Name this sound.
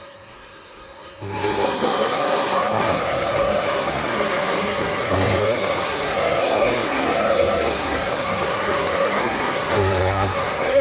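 carpet washer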